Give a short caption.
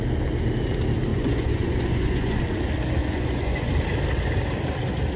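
Car engine running with a steady low rumble as a car pulls up along the street.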